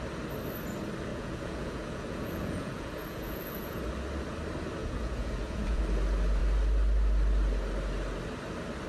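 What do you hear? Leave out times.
A steady rushing noise.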